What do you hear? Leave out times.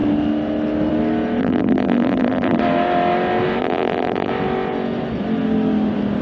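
Race car's engine heard from inside the cockpit, running at a steady part throttle.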